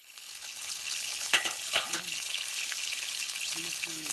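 Chicken thighs and butterbur stalks sizzling in oil in a frying pan, a steady crackling hiss that fades in at the start, with sharper pops about one and a half and two seconds in.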